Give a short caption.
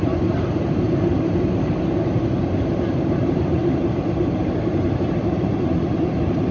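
Steady cabin noise inside a WestJet Boeing 737 in flight: the even, low rumble of the jet engines and airflow over the fuselage, heard through the cabin wall.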